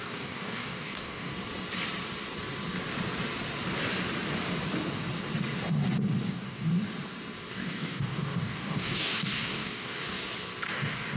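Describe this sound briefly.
Microphone handling noise: knocks and bumps as a handheld microphone is worked loose from its stand.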